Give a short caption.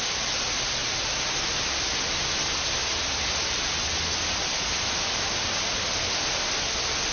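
Water-curtain fountain: columns of water droplets falling from a bar of nozzles into the shallow basin below make a steady hiss.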